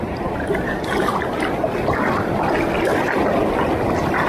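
Shallow seawater sloshing and lapping around a wading angler's legs as a hooked giant trevally is drawn in at the surface.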